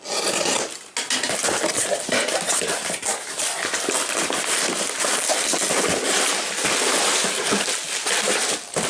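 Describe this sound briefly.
A cardboard parcel being torn open by hand.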